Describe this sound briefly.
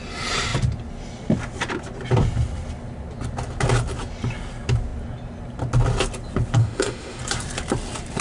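Hands opening a sealed Leaf Valiant Football trading-card hobby box: plastic wrap crinkling and tearing, and cardboard and plastic card holders clicking and knocking as they are handled, with a few sharper knocks.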